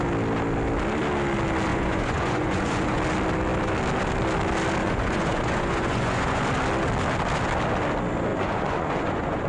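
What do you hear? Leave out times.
Viar Cross X 200 ES dirt bike's single-cylinder four-stroke engine with an aftermarket GP7 exhaust, pulling under way: the engine note climbs as it accelerates and drops back at each gear change.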